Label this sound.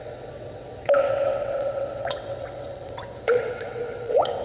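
water drip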